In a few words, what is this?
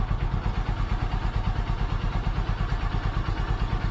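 motorcycle engine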